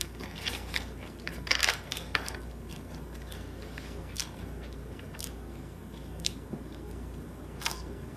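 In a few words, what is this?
chewing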